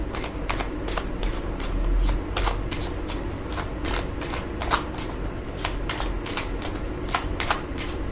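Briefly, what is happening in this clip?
A deck of oracle cards being shuffled by hand.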